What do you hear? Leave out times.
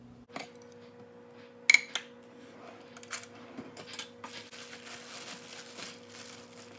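Food packages and kitchen items being handled on a counter.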